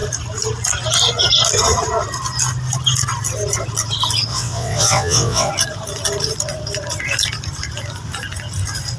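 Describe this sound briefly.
A group of rabbits biting and chewing fresh-cut grass.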